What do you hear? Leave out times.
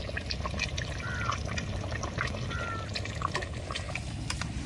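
Chicken gravy bubbling as it cooks in the pan, with many short pops and clicks scattered over a steady low rumble.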